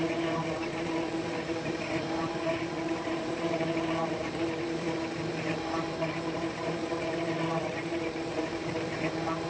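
Hobby CNC router carving a 3D relief in wood: the spindle runs with a steady whine while the fine bit cuts, and a rougher cutting noise comes and goes as the bit moves along its path.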